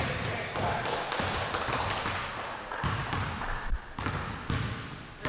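Several basketballs being dribbled on a court, a dense run of bounces with one louder bounce about four seconds in. Short high sneaker squeaks come in the second half.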